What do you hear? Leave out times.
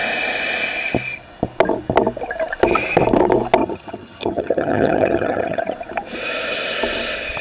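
A scuba diver breathing through an open-circuit regulator underwater, about five breaths: each inhalation is a short hiss, and each exhalation is a longer rumble of bubbles, with scattered sharp clicks and crackles.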